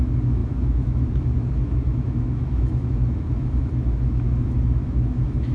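Steady low background rumble, with no distinct knocks or clicks.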